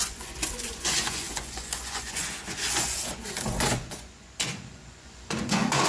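Cardboard packaging being handled, and a thin metal crumb tray being slid into the bottom of an Oster countertop oven: a run of small clicks and scrapes, with louder handling about halfway through and again near the end.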